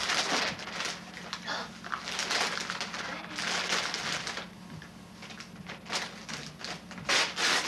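Christmas wrapping paper being torn and crumpled by hand, in a series of ripping, rustling bursts, the loudest near the end.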